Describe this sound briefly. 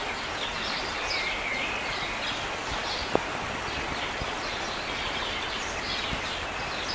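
Outdoor ambience: small birds chirping and trilling over a steady background hiss.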